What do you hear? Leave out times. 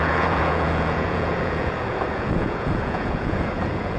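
Honda Gold Wing motorcycle riding along at steady speed, engine hum under wind and road noise.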